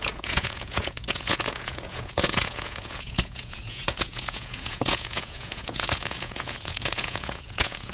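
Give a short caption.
Blocks of purple-dyed gym chalk (magnesium carbonate) crushed by hand, with continuous crunching and crackling as they break into chunks and powder.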